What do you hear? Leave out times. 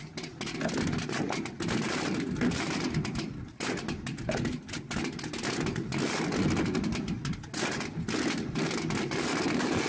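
Powerboat inboard engine with velocity-stack fuel injection and through-transom exhaust being started.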